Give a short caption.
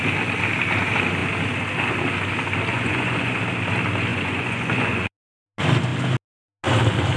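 Camel meat pieces deep-frying in hot oil.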